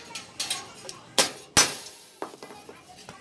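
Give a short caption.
Hammer striking a screwdriver held against a rusted bicycle wheel hub nut.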